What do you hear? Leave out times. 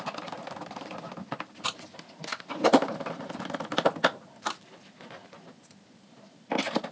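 Small screws being driven back into a plastic speaker housing with a screwdriver: short bursts of scraping and clicking, repeated several times, with quieter gaps between.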